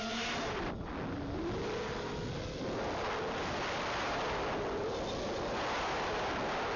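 FPV drone's electric motors and propellers whining, the pitch rising and falling with throttle changes, over loud wind and propeller-wash noise on the onboard camera's microphone.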